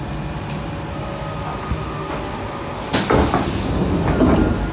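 Siemens C651 train's pneumatic passenger doors opening at a station stop: a sudden hiss about three seconds in, then the door panels sliding open and knocking to a stop, over the steady hum of the train.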